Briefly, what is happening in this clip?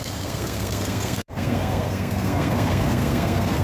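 Steady rain falling on shallow floodwater: an even hiss of drops with no pitch.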